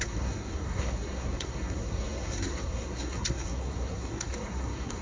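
Car engine idling with a steady low hum, with a few sharp clicks and ticks over it, the loudest about three and a half seconds in.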